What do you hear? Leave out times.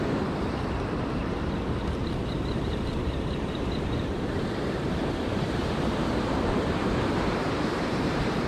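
Strong wind rushing over the microphone, with waves breaking and washing up the beach.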